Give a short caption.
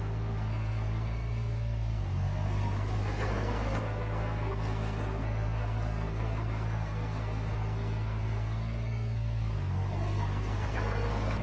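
Komatsu D20P bulldozer's diesel engine running under load as it pushes soil, its note shifting several times, with swells of mechanical clatter from the tracks and blade.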